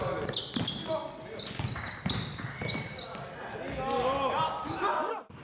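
Basketball game sounds in a gymnasium: a ball bouncing sharply on the hardwood floor a few times, short high sneaker squeaks, and players' voices calling out across the hall.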